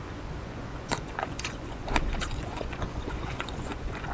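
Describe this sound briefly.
A person biting and chewing cooked jumbo shrimp, with scattered small clicks and mouth sounds.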